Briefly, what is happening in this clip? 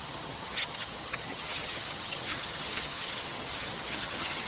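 Hands rubbing and rolling stinging-nettle fibres against a trouser leg to twist them into two-ply cord.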